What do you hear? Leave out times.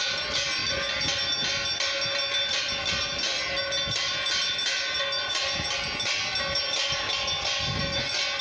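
Hand bells and cymbals being struck fast and without a break, a dense metallic clanging over a steady ringing tone, as played through a Hindu aarti.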